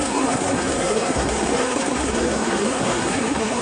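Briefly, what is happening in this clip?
Police helicopter on the ground with its turbine engine running and main rotor turning: a steady engine drone with a low, uneven throb underneath.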